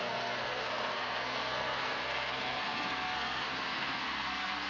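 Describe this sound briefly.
Diesel engine of a John Deere tractor fitted with a front pallet fork, running steadily close by.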